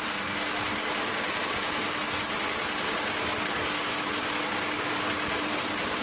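Motor-driven rotisserie spit turning a whole pig over charcoal: a steady motor hum under a constant hiss.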